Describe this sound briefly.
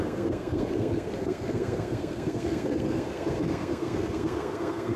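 Sea surf breaking and washing up a sandy beach: a steady rushing noise with no clear gaps between the waves.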